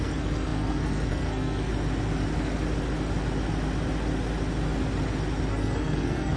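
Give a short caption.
Agrotk mini excavator's engine running at a steady speed while the boom and bucket are worked, its pitch and level holding even throughout.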